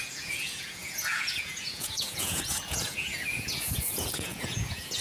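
Birds chirping here and there, short high calls over a faint outdoor background hiss, with a few light clicks.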